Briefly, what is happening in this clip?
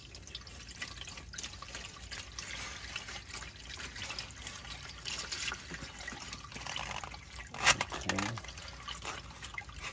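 Used engine oil draining from the sump of a Sprinter's six-cylinder diesel in a thin steady stream into a plastic drain pan, trickling and pattering on the oil already in the pan.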